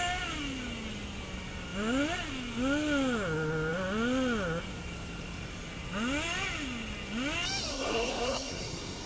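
Chainsaw being worked on a fallen tree across the track, its pitch rising and falling over and over as the throttle is opened and eased, with short steadier stretches between.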